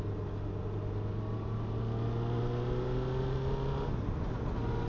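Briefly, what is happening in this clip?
1999 Suzuki Hayabusa's inline-four engine heard from the rider's seat with wind rush.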